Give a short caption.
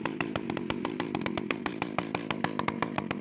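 Ryobi ES-3035 30 cc two-stroke chainsaw running at idle on a test start.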